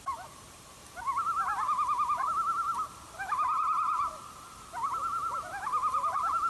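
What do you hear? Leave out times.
Common loon tremolo calls.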